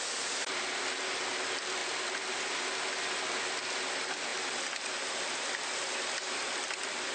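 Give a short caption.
Conveyor walking beam assembly machine running: a steady, dense mechanical rattle and clicking of conveyors and cam-driven beam.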